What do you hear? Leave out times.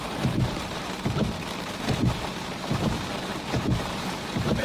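Heavy rain pelting a car's roof and windshield in a steady hiss.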